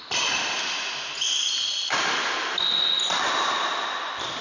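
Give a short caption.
Badminton rally.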